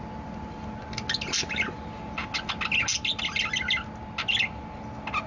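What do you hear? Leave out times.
Budgerigars chirping and chattering in quick, high bursts.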